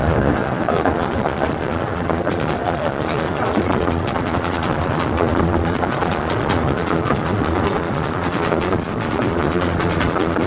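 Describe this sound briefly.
Carriage of a 15-inch gauge miniature steam railway running along the track, heard from on board the open carriage: a steady rattling rush of wheels on rails with many small clacks and knocks from the rail joints and the carriage body.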